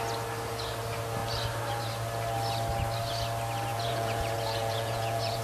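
Birds chirping and twittering in quick repeated calls over a steady electrical hum with a few constant tones.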